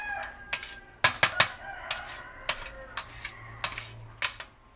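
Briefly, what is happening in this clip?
A rooster crowing several times, with clucking between the crows. Sharp clicks and scrapes of a utensil and jelly cubes on a metal tray come in between.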